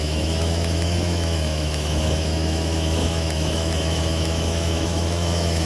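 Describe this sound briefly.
Engine of a small off-road vehicle running while it drives over sand.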